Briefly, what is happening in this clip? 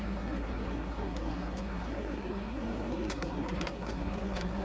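Bobcat mini excavator's diesel engine running steadily as the machine tracks forward.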